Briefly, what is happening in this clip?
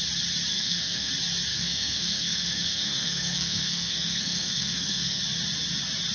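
Steady high-pitched insect drone with a fine, rapid pulsing.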